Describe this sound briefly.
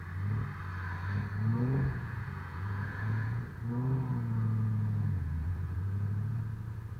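BMW E90 M3's V8 through a Megan Supremo cat-back exhaust, with the secondary catalytic converters removed.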